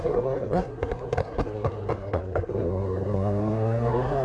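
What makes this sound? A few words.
motorcycle exhaust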